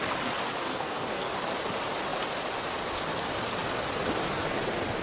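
Sea water washing over the rocks of the shore in a steady, unbroken rush.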